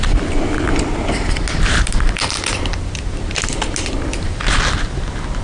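A granola bar's plastic wrapper being crinkled and torn open, with many sharp crackles and rustles throughout.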